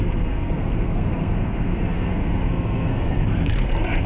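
Car driving: a steady low rumble of engine and road noise, with a few light clicks near the end.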